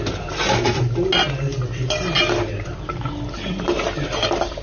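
Steel ladle stirring thick kulambu in an aluminium pot, scraping against the pot and clinking on its rim at uneven intervals, as the grated coconut is stirred in.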